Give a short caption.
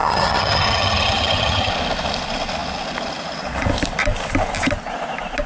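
Tamiya DT-01 RC buggy with a brushed 540 'Silver Can' electric motor.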